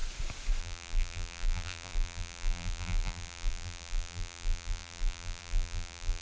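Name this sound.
microphone buffeting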